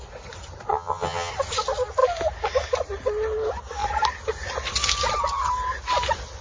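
Hens clucking in short calls from about half a second in, with one longer drawn-out call a little past the middle.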